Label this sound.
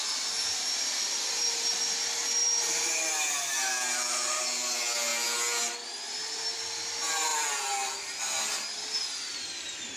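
power tool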